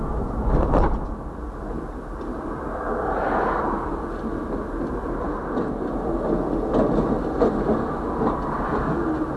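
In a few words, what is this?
freight train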